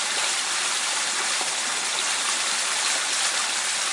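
Steady rush of running water in a small stream.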